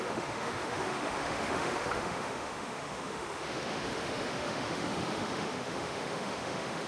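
River rapids rushing: a steady, even noise of white water.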